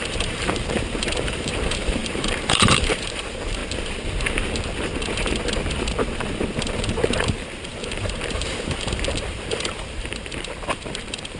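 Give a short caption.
Mountain bike rolling down a rocky dirt singletrack.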